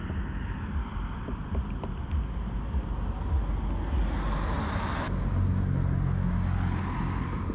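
Street traffic, with a car passing. The steady road noise swells, drops sharply a little past halfway, and gives way to a low engine hum.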